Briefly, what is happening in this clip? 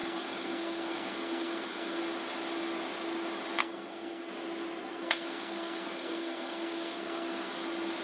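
TIG welding arc on stainless steel sheet.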